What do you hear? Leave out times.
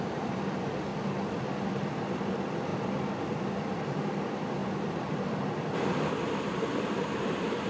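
Steady rushing cabin noise of a jet airliner in cruise flight.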